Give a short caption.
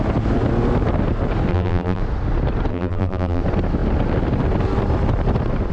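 Morgan Super 3's three-cylinder engine running on the move, its pitch rising a few times as it pulls, under heavy wind buffeting on the microphone in the open cockpit.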